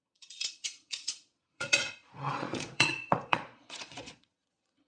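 Metal kitchen tongs clinking and scraping against ceramic bowls as pieces of fried guanciale are picked up and laid on a plate of pasta. One clink about three seconds in leaves a short ring, and the clatter stops about a second before the end.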